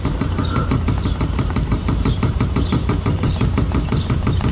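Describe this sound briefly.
Makeup sponge dabbing concealer onto the face.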